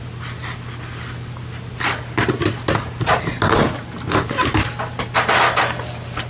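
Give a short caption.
A metal multi-hole paper punch pressed down through paper.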